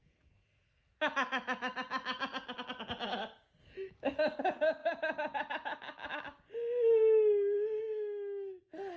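A person laughing in two rapid, pulsing bouts, then holding one long vocal note that drifts slightly lower, ending with a short falling vocal glide.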